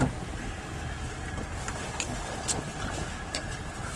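Pickup truck idling, a steady low rumble heard from inside the cab with the window down, with a knock at the start and a few light clicks.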